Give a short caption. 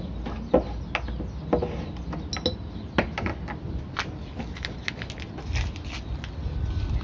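Scattered sharp clicks and light clinks of a glass instant-coffee jar, a metal spoon and a plastic food container being handled, with a few short rustling pours of coffee granules and sugar into the container.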